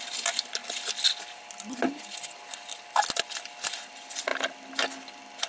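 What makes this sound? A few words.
paintbrush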